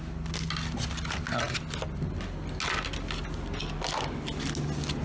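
Trading cards and a foil booster pack being handled: a scattering of light clicks and snaps, the sharpest about four seconds in, over a steady low hum.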